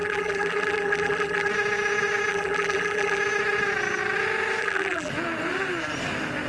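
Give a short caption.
Onboard sound of a model aircraft's motor and propeller.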